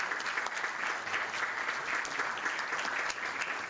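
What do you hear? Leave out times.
Audience applauding, many hands clapping steadily.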